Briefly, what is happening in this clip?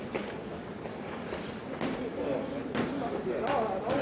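Boxing gloves landing in a series of about seven sharp, irregular smacks during an exchange of punches, with faint shouting voices from ringside between them.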